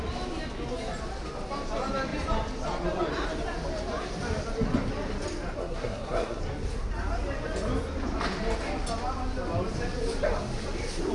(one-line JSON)
{"title": "paris, noisiel, indoor food market", "description": "indoor food market in the evening\ninternational city scapes - social ambiences and topographic field recordings", "latitude": "48.84", "longitude": "2.61", "altitude": "96", "timezone": "Europe/Berlin"}